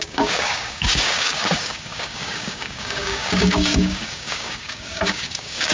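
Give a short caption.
Wood being handled: pieces of wood knocking against each other at irregular intervals.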